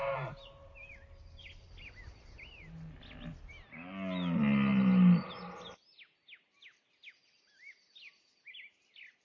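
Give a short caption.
Red deer calling.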